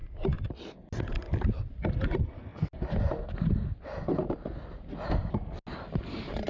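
Stunt scooter rolling on concrete and grinding a ledge in a Smith grind: irregular clacks and knocks from the wheels and deck against the concrete, with scraping in between.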